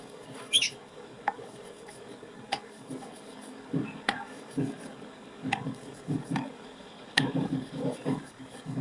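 Rolling pin rolling out a disc of slate-pencil clay dough on a powder-dusted board: faint scraping rolls in back-and-forth strokes, with small sharp clicks every second or so.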